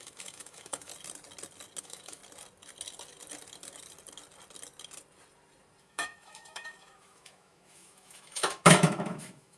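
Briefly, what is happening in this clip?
Metal wire whisk beating a soft butter-and-sugar batter in a glass bowl.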